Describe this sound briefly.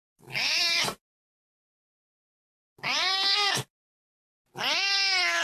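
Domestic cat meowing repeatedly.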